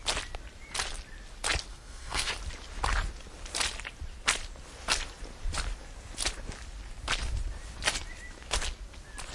I recorded these footsteps with a ZoomH1N handy recorder. It was recorded on a peat bog nature reserve after a lot of rain.
steps, squish, natural, walking, step, mud, hike, walk, zoomh1n, ground, foot, feet, folly, run, running, footstep, unedited, muddy, dirt, underfoot, footsteps, wet, puddle